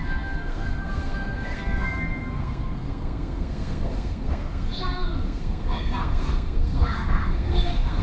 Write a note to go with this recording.
Coastal Line (TRA), from Longjing Station station to Shalu Station